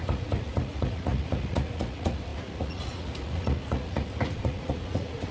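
Cleaver chopping marinated pork tripe on a thick round wooden chopping block: quick, even strikes about four a second, with a pause of about a second midway before the chopping resumes.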